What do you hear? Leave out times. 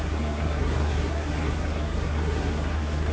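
Mud motor pushing a flat-bottom mud boat at running speed, a steady low engine drone, with water rushing and splashing along the hull.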